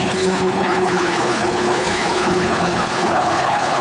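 Pack of late model stock cars racing around an oval, their V8 engines held at high revs and slowly rising and falling in pitch as they pass through the turn.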